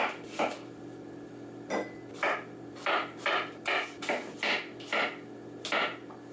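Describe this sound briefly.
A knife chopping an apple on a cutting board.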